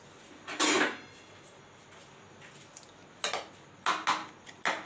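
Utensil clattering and clinking against a ceramic bowl while eggs and chopped onion are beaten for an omelette: one longer clatter about a second in, then a run of sharp clinks in the last two seconds.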